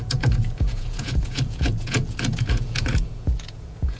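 Irregular light clicks and taps of small metal parts and a screwdriver being handled while a laptop's heat sink assembly is taken off its motherboard, with a low steady hum underneath.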